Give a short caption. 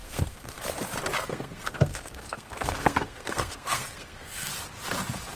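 Irregular knocks, taps and rustling of things being handled and moved about, with a few sharper clacks spread through.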